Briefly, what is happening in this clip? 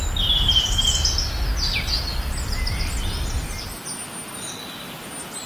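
Small birds chirping and singing, many short calls throughout.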